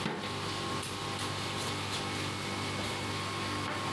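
Several sharp, irregularly spaced knocks, the loudest about a quarter second in, over a steady mechanical hum.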